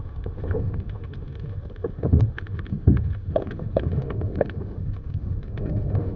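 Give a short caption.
Kayak being paddled: irregular splashes and knocks of paddle and water against the hull over a steady low rush.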